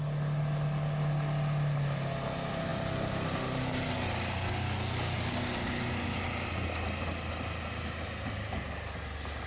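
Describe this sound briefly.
Polaris Ranger XP 1000's twin-cylinder engine running as the side-by-side drives past towing a heavy trailer over gravel.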